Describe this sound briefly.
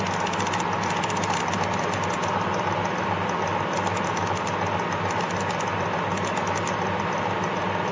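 Oilless air pump of an Envirotech APM 550 EL PM2.5 sampler running steadily, drawing air during sampling: a constant hum with a fast rattle on top.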